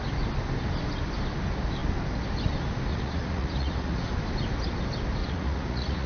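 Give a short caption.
Sparrows chirping again and again in short high notes over a steady low rumble.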